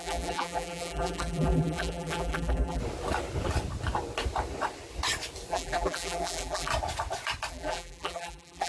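Mexican rice and Spam crackling and popping as they cook in a canteen cup over a stove, in irregular sharp pops that come thicker in the second half. A low rumble under them fades about halfway through.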